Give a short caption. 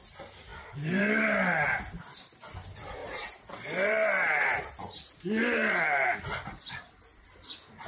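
A dog giving long, bleat-like vocalisations in play.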